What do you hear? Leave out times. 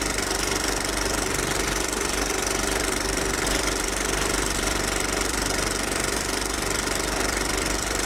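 A steady mechanical drone, like an engine running, with a few constant tones in it and no change in level.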